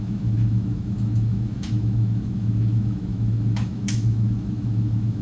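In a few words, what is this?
machinery hum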